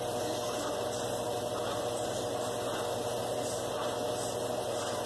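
Consul CWB12 top-load washing machine running, its motor giving a steady, even hum.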